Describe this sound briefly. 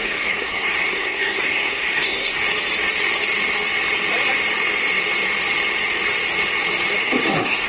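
Bench grinder running steadily while the metal housing of a truck spring brake chamber is pressed against its spinning wheel, an even, continuous scraping hiss of the wheel cleaning the metal.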